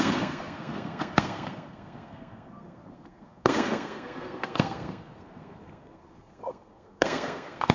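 Aerial firework shells bursting overhead: three big booms about three and a half seconds apart, each dying away in a long rolling echo, with a smaller sharp crack about a second after each.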